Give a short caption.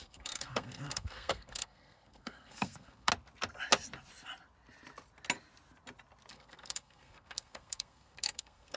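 Irregular metallic clicks and clinks of a socket wrench and extension working on the wiper motor mounting bolts.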